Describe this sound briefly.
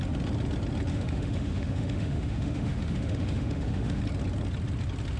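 A group of stopped motorcycles idling together: a steady, low engine sound.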